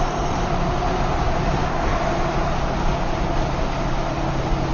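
Steady low road and engine rumble inside the cab of a Dodge Ram 2500 pickup while it is being driven, with a faint even drone over it.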